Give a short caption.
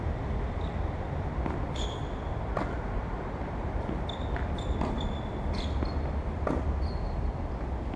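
Tennis rally.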